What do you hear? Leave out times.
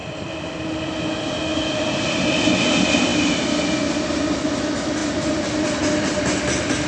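A 3ES5K 'Ermak' electric freight locomotive passing at speed.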